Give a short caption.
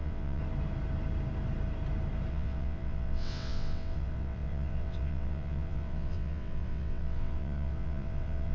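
Truck diesel engine running steadily, heard from inside the cab as a low rumble.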